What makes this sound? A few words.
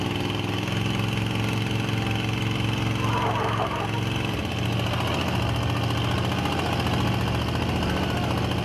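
truck engine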